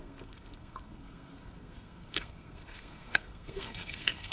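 A few sharp clicks and light handling noises from a fishing rod and spinning reel just after a cast, over a faint hiss of flowing river; the clicks come closer together near the end.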